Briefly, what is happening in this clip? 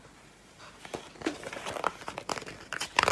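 Paper pages of a picture book rustling and crinkling as they are handled and turned.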